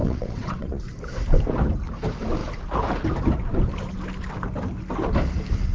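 Irregular knocks and clunks of gear being handled on a small boat's deck, with wind buffeting the microphone. A low steady hum grows stronger about three and a half seconds in.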